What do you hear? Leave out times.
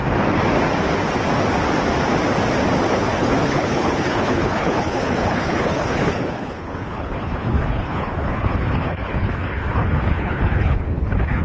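Wind rushing over the microphone of a camera on a moving motorcycle: a steady rush of noise that covers any engine sound.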